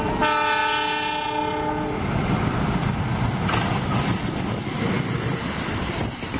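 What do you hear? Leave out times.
Diesel locomotive's air horn sounding two long chord blasts.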